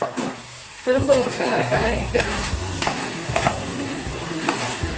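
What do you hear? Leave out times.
A metal spoon stirring and scraping diced potatoes in a large aluminium pot, with the oil sizzling as they fry.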